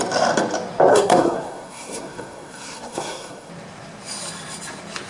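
A claw hammer and small pine blocks being handled on a plywood workbench: about a second and a half of rubbing and knocking of steel and wood, loudest near the middle of that stretch, then only faint rustling.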